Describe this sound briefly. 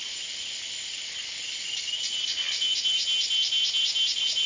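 A dense, steady chorus of forest insects shrilling high.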